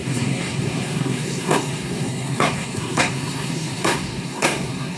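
A blade chopping raw chicken on a wooden log chopping block: about eight sharp chops at uneven intervals, starting about one and a half seconds in.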